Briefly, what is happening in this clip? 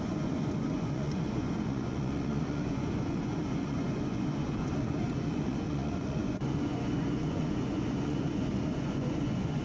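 Steady low rumble of cabin noise inside a Boeing 777-200 taxiing on the ground, its Rolls-Royce Trent engines at low taxi power, with a faint steady high whine above.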